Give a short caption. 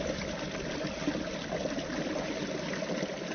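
Water of a small stone-lined ditch trickling steadily over rocks.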